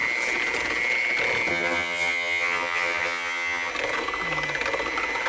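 Electric hand mixer running steadily with a high motor whine, its beaters churning beaten eggs, oil and granulated sugar in a bowl, with a gritty rubbing of the undissolved sugar against the bowl. The whine drops slightly in pitch about halfway through.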